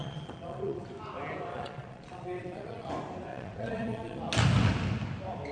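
Badminton play in a large, echoing indoor hall: players' voices and court noise throughout, with one loud hit or thud about five seconds in.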